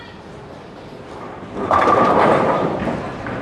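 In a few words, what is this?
bowling ball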